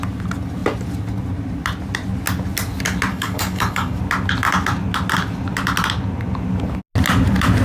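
Hard-shell pop-it fidget: its green silicone bubbles, set in a hard white plastic frame, are pushed through one after another. This makes an irregular run of sharp pops, sparse at first and coming faster through the middle, about three or four a second.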